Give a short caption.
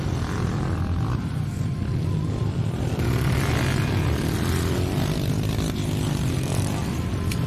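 Several dirt-bike engines revving as the bikes race over the track, their pitch rising and falling as they pass.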